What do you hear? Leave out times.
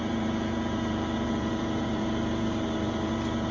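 Schön hydraulic beam cutting press with its pump motor running, a steady hum throughout.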